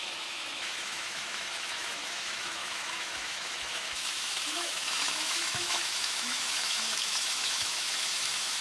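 Striper fillets sizzling in melted butter in a skillet, the sizzle growing louder as the pan heats up. Partway through, a spatula scrapes the pan and flips the fillets.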